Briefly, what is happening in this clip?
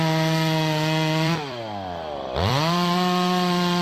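Two-stroke chainsaw bucking a log into firewood lengths. It is held at full throttle through each cut.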